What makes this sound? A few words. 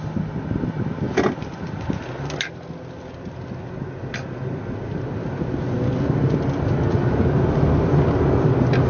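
car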